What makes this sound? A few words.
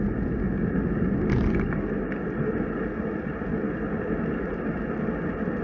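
bicycle ride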